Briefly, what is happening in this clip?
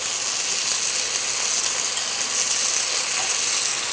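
Chopped onions frying in hot vegetable oil in a pan, sizzling steadily.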